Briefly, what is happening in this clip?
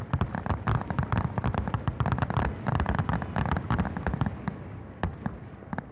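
Aerial fireworks display: a rapid, dense barrage of shell bursts and crackling bangs.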